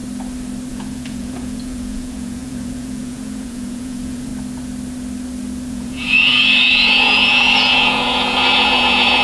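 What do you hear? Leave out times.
A Trix BR 44 model steam locomotive's sound decoder plays a standing-locomotive background of a steady low hum with a slow regular pulse, through the model's small speaker.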